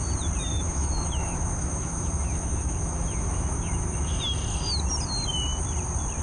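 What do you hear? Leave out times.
Pond chorus at dusk: deep bullfrog calls over a steady high insect drone that shifts pitch a few times.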